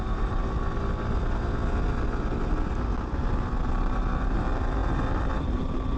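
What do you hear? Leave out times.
Yamaha R15 V4's single-cylinder engine running at a steady cruising speed, heard from the rider's seat under heavy wind rumble on the microphone.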